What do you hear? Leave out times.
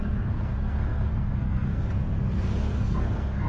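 Side-by-side utility vehicle's engine running steadily as it drives through dense scrub.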